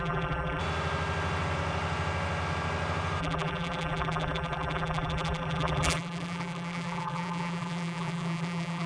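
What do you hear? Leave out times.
Scania G 82 M turntable-ladder fire truck's diesel engine running steadily while the ladder and outrigger hydraulics are worked.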